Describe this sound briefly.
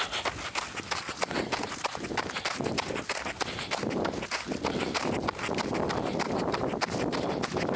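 Running footsteps on snow, a quick steady rhythm of footfalls picked up by a body-worn camera.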